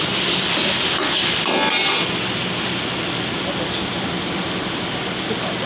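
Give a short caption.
Beef and shiitake mushrooms sizzling in a wok, with a metal ladle clanking and scraping against the pan as they are stirred.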